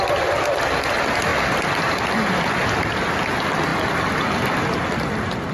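A large concert audience applauding in an arena, a dense patter of clapping that eases slightly towards the end.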